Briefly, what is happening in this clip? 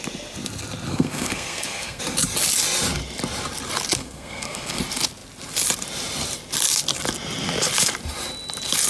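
Tortoise biting and tearing a crisp lettuce leaf, a sharp crunch with each bite.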